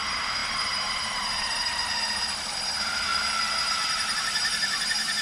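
Ominous droning horror score: a dense, rumbling drone with sustained high tones, joined about halfway through by a pulsing, wavering tone.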